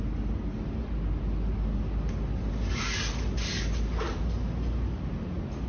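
Steady low room rumble, with two quick fabric swishes from a stiff karate gi as the arms sweep into the ready stance, about two to three and a half seconds in.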